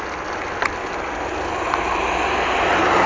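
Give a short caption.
A motor vehicle passing close by.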